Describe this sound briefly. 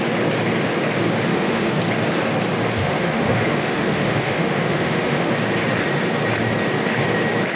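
Buckle-plate paper folding machine running steadily, rollers and delivery belt carrying folded sheets.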